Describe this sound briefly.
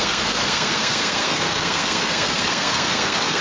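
Steady rain falling in a thunderstorm: an even, unbroken hiss of downpour.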